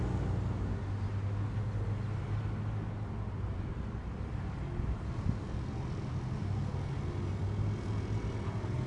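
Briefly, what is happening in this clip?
Traffic passing on a multi-lane road.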